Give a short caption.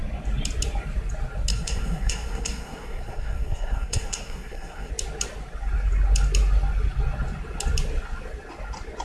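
Computer mouse and keyboard clicking: irregular single clicks and quick runs of clicks.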